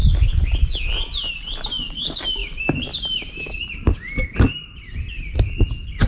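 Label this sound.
bird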